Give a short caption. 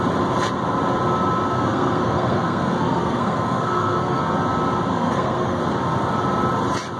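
Steady background hum and hiss of running machinery.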